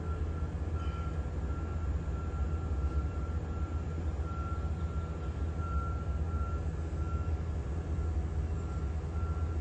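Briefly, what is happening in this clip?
Mitsubishi Electric MXY-2G20VA multi-split inverter outdoor unit running with its compressor on.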